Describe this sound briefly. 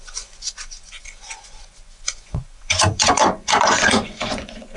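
A paper towel rubbing and wiping over the plastic drain-pump filter and hatch of a washing machine, with small clicks and knocks of plastic parts being handled.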